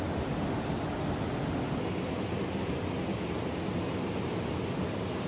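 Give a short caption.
Jaldhaka river rapids.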